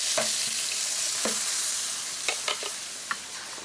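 Blended chilli-and-anchovy spice paste hitting hot oil in a wok: a loud sizzle the moment it goes in, slowly dying down, with a few sharp clicks and knocks as it is stirred.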